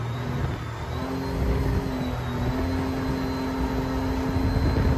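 Small jet boat's engine running steadily under way, a constant drone over the rush of water and wind past the hull.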